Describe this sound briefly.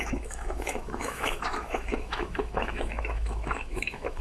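A person chewing a mouthful of glazed grilled eel nigiri close to the microphone: faint mouth sounds made of many small soft clicks throughout.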